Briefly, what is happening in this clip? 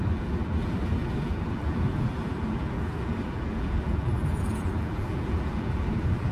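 A moving car's engine and tyre road noise heard from inside the cabin: a steady low rumble.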